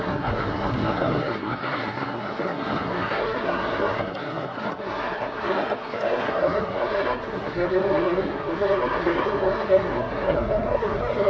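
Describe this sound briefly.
Airbus A320neo's Pratt & Whitney PW1100G geared turbofan engines during the landing roll.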